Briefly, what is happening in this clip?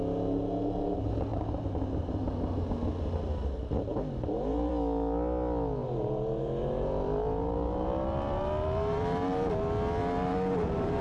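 A 2023 Yamaha R1's crossplane inline-four accelerating hard through the gears.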